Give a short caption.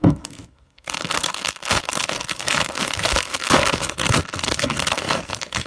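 Plastic wrapper of a trading-card value pack crackling and rustling as the sealed card packs are pulled out of it by hand.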